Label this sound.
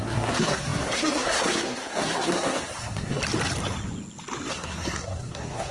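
water sloshing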